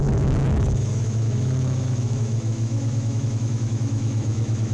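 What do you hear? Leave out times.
Yuneec Typhoon Q500+ quadcopter's motors and propellers, heard from the drone's own camera: a steady low hum with a high whine over it, under a rushing noise of air.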